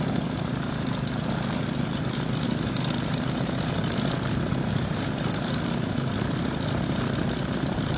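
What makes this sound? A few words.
aircraft engine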